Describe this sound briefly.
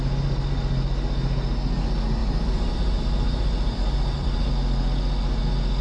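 Sea-Doo Speedster 150 jet boat's supercharged engine running steadily while the boat cruises slowly. It makes a steady low hum with a thin high whine above it.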